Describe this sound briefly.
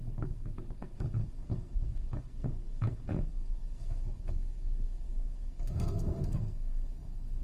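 Steel carving knife cutting into a stone seal.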